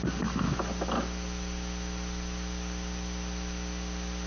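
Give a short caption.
Steady electrical mains hum picked up by the lectern microphone.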